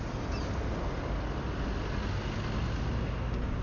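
A car driving through city streets: steady road and traffic noise, a constant low rumble under an even hiss.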